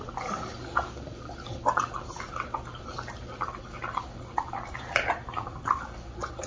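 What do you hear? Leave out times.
An English Bulldog puppy and an American Bulldog chewing sprigs of leafy greens. The sound is faint and irregular: small crunches and wet mouth clicks.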